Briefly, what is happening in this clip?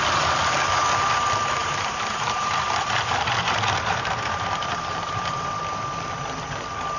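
Lego Powered Up train motor running with a steady thin whine, the plastic wheels rattling and ticking over the track.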